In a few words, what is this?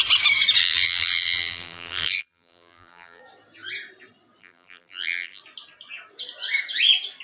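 parrot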